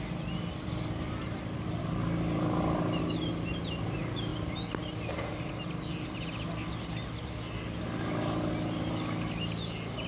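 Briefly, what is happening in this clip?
Sand martins and European bee-eaters calling at their nesting bank: many short chirps and twitters throughout, over a steady low hum.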